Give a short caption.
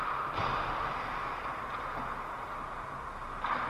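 Ice hockey play in an indoor rink.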